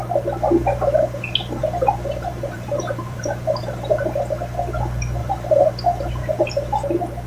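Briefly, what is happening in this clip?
Aquarium water bubbling and gurgling continuously, a dense stream of small pops over a steady low hum.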